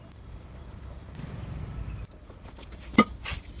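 A handful of sharp knocks and scuffs as a ceramic pot and a wooden stool are set down on concrete and someone shuffles into place. The loudest knock comes a little after three seconds in.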